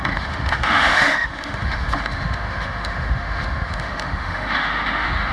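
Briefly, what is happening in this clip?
The 11-horsepower Honda engine of a commercial-grade 2004 American-brand hydraulic log splitter runs steadily, driving its hydraulic pump.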